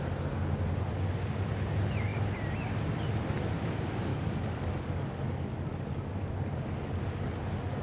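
Steady outdoor background noise: a constant low hum under an even hiss, with a few faint short chirps about two and a half seconds in.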